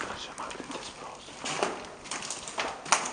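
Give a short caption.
Footsteps and scuffing on a debris-strewn corridor floor: irregular knocks, crunches and scrapes.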